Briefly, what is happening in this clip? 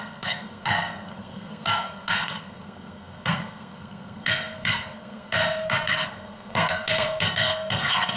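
Metal spoon stirring shaving foam and glue in a ceramic bowl, with repeated scrapes and clicks against the bowl.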